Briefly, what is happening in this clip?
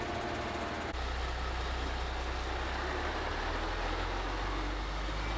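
Ropa Maus 5 sugar beet cleaner-loader working steadily, its diesel engine and conveyors running as beets are loaded.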